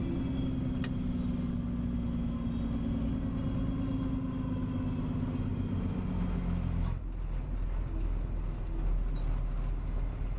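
A straight truck's engine and road noise, heard from inside the cab, running steadily. About two-thirds of the way in the engine note drops away to a lower rumble as the truck slows for a turn. There is a single sharp click about a second in.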